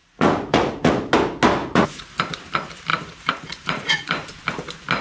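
Quick hammer blows on the dented front sheet-metal body of a 1979 Ford F250, beating the dent out. They come at about four a second, the first half dozen heavier and the rest lighter taps.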